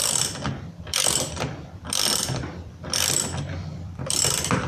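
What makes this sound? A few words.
ratchet wrench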